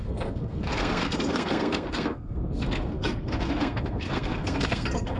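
Steel transport chain being handled on a trailer deck: a run of quick metallic clanks and rattles as the links knock against each other and the deck. A steady low wind rumble sits underneath.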